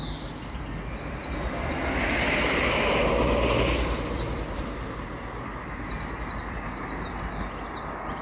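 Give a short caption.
Birds chirping and twittering continuously over a steady outdoor background hum.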